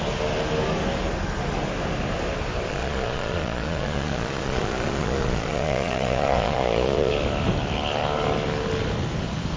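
Moving vehicle driving noise: a low rumble of wind and road noise, with an engine's hum that rises and then falls in pitch around the middle.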